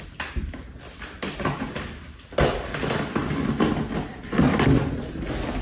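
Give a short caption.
A large cardboard box being opened by hand: irregular rustling and scraping of cardboard and packing inside, with a few sharp knocks.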